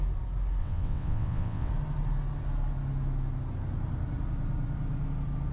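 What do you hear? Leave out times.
Semi truck's diesel engine running as the truck drives slowly onto a delivery site, a steady low drone.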